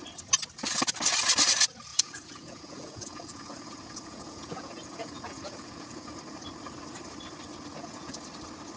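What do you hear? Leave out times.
Milk tea heating in a steel pot on the stove, with a steady low hum and faint simmering as it starts to froth.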